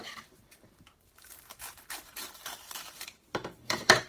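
Plastic cling film crinkling and rustling as it is stretched over a bowl, then scissors snipping through the film in a few sharp cuts near the end.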